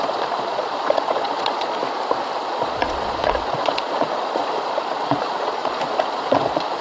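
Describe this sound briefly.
Steady rain falling on jungle foliage.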